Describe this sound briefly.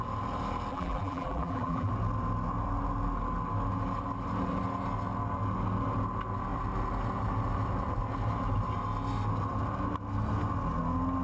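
A race car's engine pulling hard at high revs, heard from inside the open-windowed, caged cockpit. Its pitch rises and falls as the driver accelerates, brakes and shifts.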